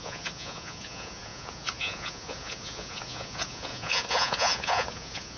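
Close-up eating sounds of people eating rice and side dishes by hand from a banana-leaf spread: small clicks, smacks and rustles. About four seconds in comes a louder cluster of crackling, rustling noises. A steady thin high tone runs underneath.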